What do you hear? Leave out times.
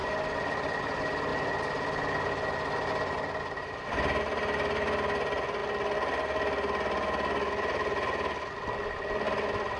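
Vertical milling machine running under load.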